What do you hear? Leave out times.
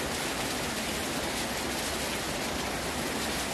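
Steady rain falling on leaves and surfaces, with water running off the roof eaves: a dense, even hiss.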